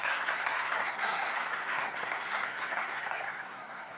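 Audience clapping in applause, dying away toward the end.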